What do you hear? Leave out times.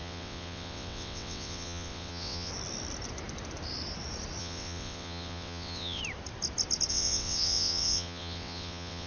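Countryside ambience.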